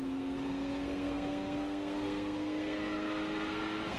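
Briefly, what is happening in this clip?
BMW 525i E34's M50B25TU 2.5-litre straight-six heard from inside the cabin under acceleration, its pitch climbing steadily through each gear.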